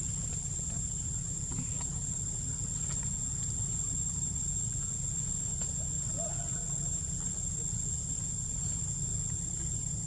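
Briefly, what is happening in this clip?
Insects droning steadily with one continuous high-pitched whine, over a low steady rumble.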